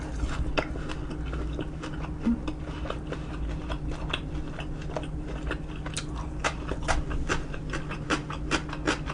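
A person chewing food, with sparse mouth clicks at first, then a steady run of crisp crunches, about three a second, from about halfway as a slice of yellow pickled radish is bitten and chewed. A faint steady hum lies underneath.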